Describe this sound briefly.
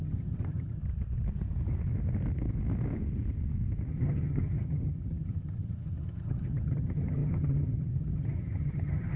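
Freefall wind rushing over the camera microphone during a tandem skydive.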